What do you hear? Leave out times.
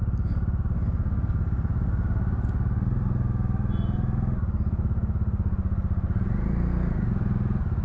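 Bajaj Dominar 250's single-cylinder engine running while the bike is ridden.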